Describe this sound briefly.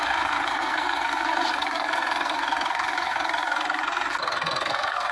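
Farm tractor's diesel engine running under load as it pulls a cultivator through ploughed soil.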